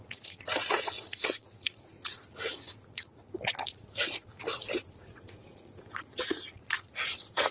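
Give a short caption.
Close-miked eating: meat being bitten off a bone of braised pork and chewed, with wet smacking and lip noises in irregular bursts. A faint steady low hum runs underneath.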